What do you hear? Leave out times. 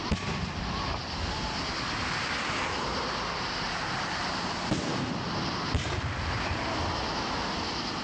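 Aerial firework shells bursting.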